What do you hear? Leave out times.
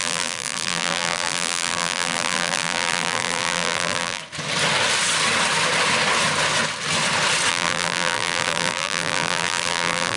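Kitchen faucet running hard into a plastic bucket in a stainless sink while hands work the contents, a steady rush of water.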